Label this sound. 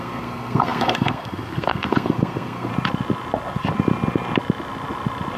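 leaf rustling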